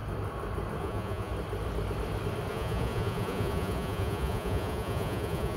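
Miele W1 front-loading washing machine running mid-cycle: a steady motor hum with the noise of the turning drum, growing slightly louder about a second in.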